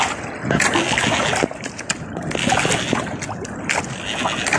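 Choppy sea waves slapping and splashing against the hull of a small outrigger boat, a steady wash of water with irregular sharp splashes and knocks.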